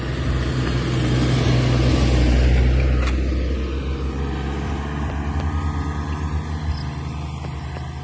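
A small van driving up a narrow concrete road and passing close by. Its engine and tyre noise swells to a peak about two seconds in, then drops in pitch and fades as it goes away.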